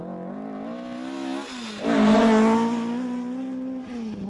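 Ford Escort Mk2 rally car's engine at full throttle as the car accelerates past, the note climbing and then breaking briefly for a gear change. The engine is loudest about two seconds in as the car goes by, holds a high steady note, then drops away near the end as the driver lifts off.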